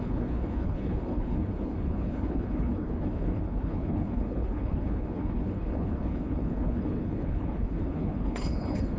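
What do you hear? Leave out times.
Steady low ambient hum of a quiet room, with a few scattered light clicks and clinks.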